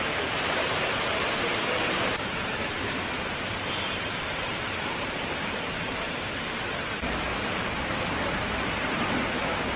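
Pressurised water jetting and spraying from a burst water main: a steady rushing noise that shifts abruptly in level about two seconds in and again about seven seconds in.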